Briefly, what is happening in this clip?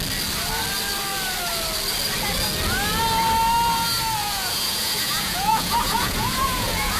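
Steady rushing noise of a children's roller coaster train running on its track.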